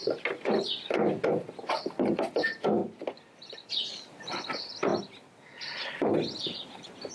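Irregular hard plastic knocks, clicks and scraping as a gloved hand works inside the cavity behind a pickup's taillight, at the bulb socket.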